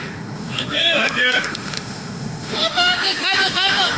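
Several people shouting short calls, with a cluster about a second in and a quick run of calls near the end.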